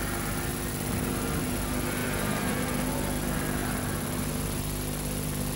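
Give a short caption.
A steady low hum with an even hiss and a faint high whine, without clear events.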